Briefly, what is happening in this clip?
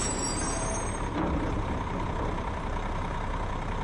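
A real garbage truck running with a steady mechanical whine.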